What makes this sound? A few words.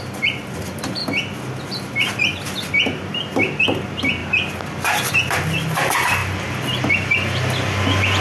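chick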